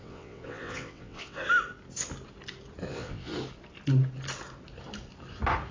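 Close-miked chewing and wet mouth sounds of people eating wheat fufu and egusi soup by hand, with scattered short smacks and clicks. A brief voice sound comes about four seconds in.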